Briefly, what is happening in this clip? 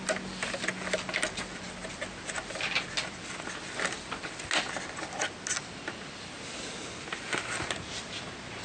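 Irregular light clicks and taps of a screwdriver and wire ends working the screws of a plastic screw terminal block inside a plastic appliance housing, while a cable is connected.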